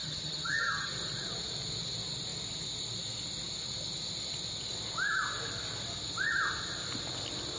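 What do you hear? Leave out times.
Outdoor evening ambience: a steady high-pitched insect drone at several pitches.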